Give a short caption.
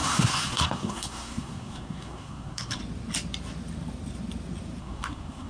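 Handling noises.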